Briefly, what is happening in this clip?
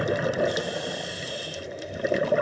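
Scuba diver breathing through a regulator underwater, recorded close by. Each breath is a high hiss on the inhale.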